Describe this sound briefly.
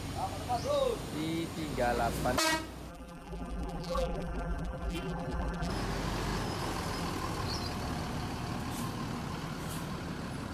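A large diesel coach's engine running low and steady as the bus creeps past at walking pace.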